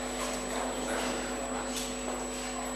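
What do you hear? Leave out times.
Room tone: a steady hum and hiss with a few faint knocks.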